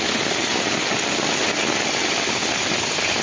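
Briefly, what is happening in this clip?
Heavy rain falling steadily, an even, dense hiss with no let-up.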